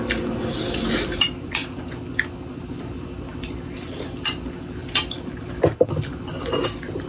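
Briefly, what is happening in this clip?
Metal spoon and metal chopsticks clinking and scraping against a bowl at irregular intervals while eating, with some chewing in between.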